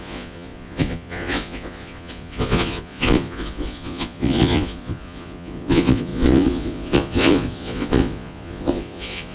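Packing tape being torn off a cardboard shipping box by hand as it is opened: a series of short, irregular ripping and crackling sounds.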